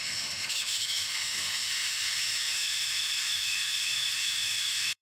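Small electric motors and plastic gearboxes of two battery-powered TrackMaster toy train engines whirring with a steady high whine. There is a light knock about half a second in, after which the whine grows stronger as the engines push head-on against each other. The sound cuts off suddenly near the end.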